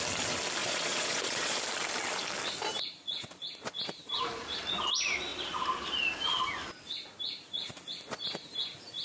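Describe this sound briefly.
Metal spatula clicking and scraping against an aluminium pot as a thick curry is stirred, over a steady hiss.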